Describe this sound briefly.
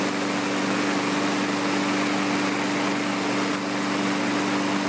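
Briggs & Stratton 675EXi single-cylinder lawn mower engine running steadily at a constant speed, with an even, unchanging hum.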